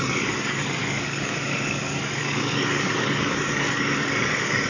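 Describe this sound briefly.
Motor grader's diesel engine running steadily as the machine travels at an even pace, with a wavering whine above the engine note.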